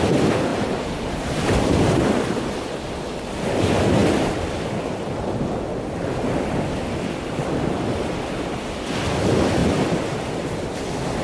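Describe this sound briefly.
Ocean surf breaking on the beach.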